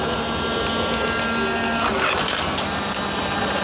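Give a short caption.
Fujifilm instax mini 90 instant camera's small motor whirring in several stretches.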